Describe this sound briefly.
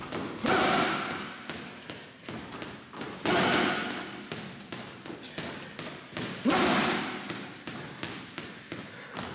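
Boxing gloves striking a heavy punching bag.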